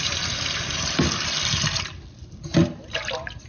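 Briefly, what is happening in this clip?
Kitchen tap running into a stainless steel sink while a rice cooker's non-stick inner pot is rinsed and rubbed by hand.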